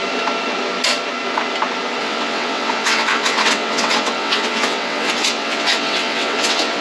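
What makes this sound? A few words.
plastic bag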